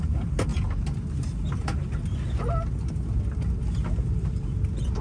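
Steady low cabin rumble inside an Airbus A330-300 taxiing in after landing, with a few sharp clicks scattered through it.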